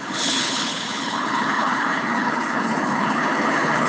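Steady road-vehicle noise heard from inside a parked car, growing gradually louder, with a hiss that comes in about half a second in.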